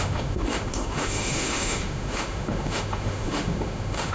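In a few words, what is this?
chewing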